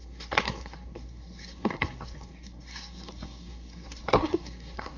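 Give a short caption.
Ajax, Pine-Sol and Palmolive paste balls crumbled between gloved hands: soft gritty crackling of breaking chunks and falling powder, with several louder crunches as bigger pieces break.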